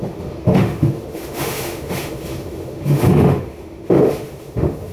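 Kitchen cupboard doors and drawers being opened and shut: several knocks and thuds, the loudest around three and four seconds in.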